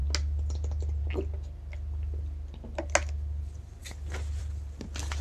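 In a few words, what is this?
microphone noise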